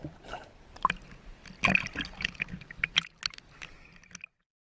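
Water sloshing and splashing around a camera at the sea surface, with irregular sharp splashes; it cuts off to silence about four and a half seconds in.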